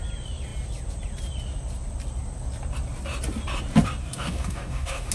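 A dog panting in short, quick breaths, with a single sharp thump about three and a half seconds in.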